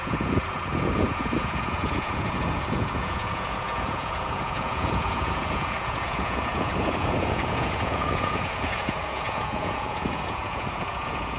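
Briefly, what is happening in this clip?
MB Trac 900 tractor's diesel engine running steadily while it drives a front-mounted Clementer 550F comb swather through cut grass, with a faint steady whine on top of the engine noise.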